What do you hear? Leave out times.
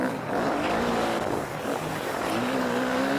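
Yamaha motocross bike's engine heard from on board, revving up and easing off again and again as the rider works the throttle around the dirt track.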